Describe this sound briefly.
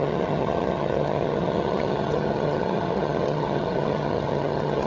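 Solder fume extractor fan running with a steady whir and hum.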